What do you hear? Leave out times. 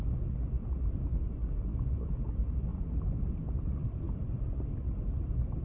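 Underwater ambience: a steady low rumble of water, with faint short ticks scattered through it.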